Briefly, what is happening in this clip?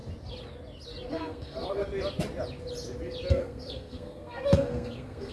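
Football being kicked during a youth match: a few sharp thuds.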